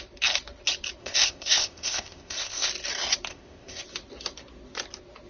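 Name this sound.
sticker peeling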